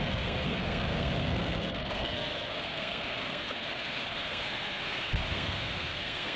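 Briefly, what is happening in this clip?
Jet turbine engine mounted in a minivan running, loud and steady with a faint held tone.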